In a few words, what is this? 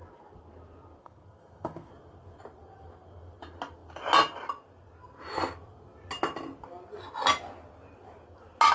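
dishes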